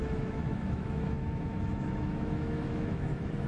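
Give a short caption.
Scania K280UB bus's 9.3-litre five-cylinder diesel and ZF Ecomat six-speed automatic gearbox, heard from inside the cabin as the bus pulls along.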